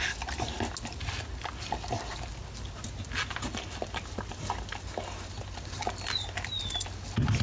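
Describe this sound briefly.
Dog lapping water from a bowl: a run of small, irregular wet clicks and splashes.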